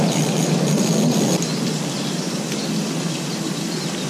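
Steady outdoor hiss with a few faint rustles and ticks in the first second and a half, then unchanged hiss.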